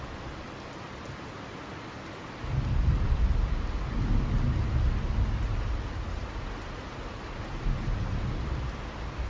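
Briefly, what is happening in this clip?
Steady rain falling.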